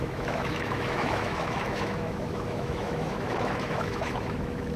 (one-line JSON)
{"title": "beach near Sasino, medium waves", "date": "2011-08-14 12:41:00", "latitude": "54.80", "longitude": "17.74", "timezone": "Europe/Warsaw"}